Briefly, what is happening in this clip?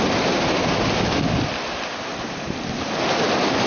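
Small waves breaking and washing up a pebble shore, the surf swelling and easing several times.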